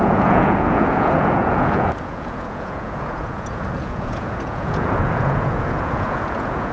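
Steady rushing roar of the Fogo volcano eruption at its active lava flows, mixed with wind. It drops abruptly a little under two seconds in and swells again about halfway through, with a few faint ticks.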